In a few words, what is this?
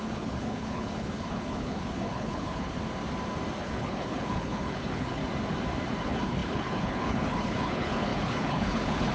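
train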